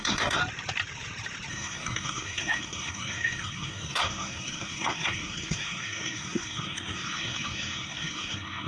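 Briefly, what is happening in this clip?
Ratchet wrench on a Bolero pickup's front wheel hub.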